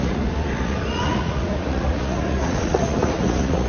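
Live Kathak accompaniment: tabla strokes and the dancers' footwork on a wooden floor making a rhythmic knocking, with a voice over a steady low rumble.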